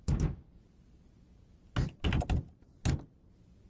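Computer keyboard being tapped: a handful of short, separate clicks in small clusters, with dead silence between them.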